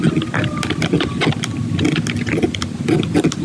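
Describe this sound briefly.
Small screwdriver turning screws into the plastic frame of a BMW E46 center-console armrest: a run of light clicks and scrapes of metal on plastic as the screws are worked back and forth and snugged down.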